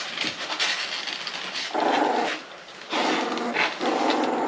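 Young border collie puppies crying in three short bouts: about two seconds in, just after three seconds, and again from about four seconds on.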